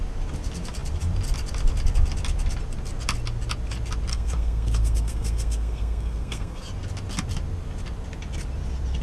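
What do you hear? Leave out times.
Socket ratchet clicking in quick runs as the 12 mm bolts holding the input shaft are wound into the gearbox case, with scattered light knocks of metal on metal.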